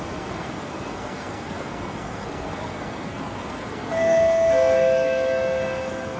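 Steady hum of a stopped metro train at an underground platform. About three and a half seconds in, a two-note descending chime sounds, its notes held and fading: the station public-address chime that comes before an announcement.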